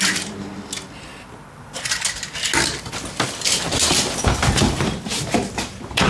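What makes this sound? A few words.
toy figures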